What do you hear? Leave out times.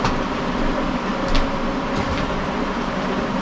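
Pork cooking in a wok on an electric stove: a steady sizzling hiss with a few sharp pops now and then.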